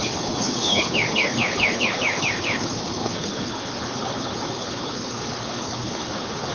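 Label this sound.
bird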